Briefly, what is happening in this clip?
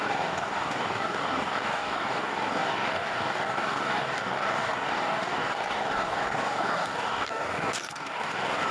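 Riding lawn mower engine running steadily while it tows a small flatbed trailer.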